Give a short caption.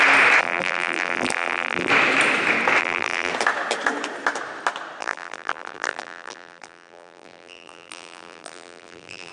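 Table tennis ball clicking sharply off rackets and the table during doubles rallies, with voices in the hall and a few loud shouts from the players.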